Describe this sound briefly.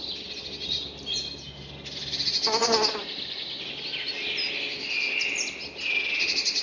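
Songbirds singing in the forest canopy, with phrases of repeated whistled notes and quick trills coming one after another.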